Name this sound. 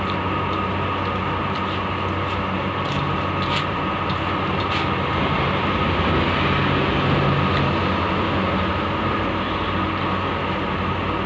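cat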